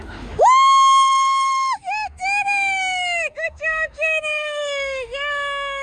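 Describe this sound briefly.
A high-pitched voice screaming.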